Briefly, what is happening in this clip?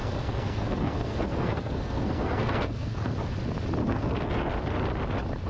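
Heavy wind buffeting on the microphone of a 2022 Honda CB500X motorcycle under way at road speed, over the steady drone of the bike's parallel-twin engine.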